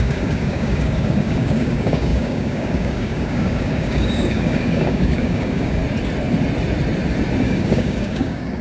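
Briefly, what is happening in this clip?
Vintage passenger coaches of a steam-hauled museum train rolling slowly past, a steady rumble with wheels clicking over the rail joints.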